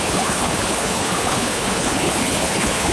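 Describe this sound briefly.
Steady rush of a river pouring through a narrow rock channel.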